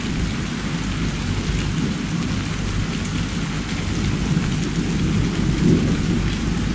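Steady rain falling, with a continuous low rumble beneath it that swells slightly about two-thirds of the way through.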